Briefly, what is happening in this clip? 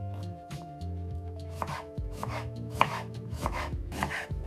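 Chef's knife slicing an onion on a bamboo cutting board.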